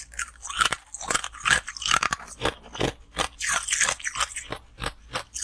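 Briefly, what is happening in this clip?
Chunks of freezer frost being bitten and chewed, a continuous run of crisp crunches, bite after bite.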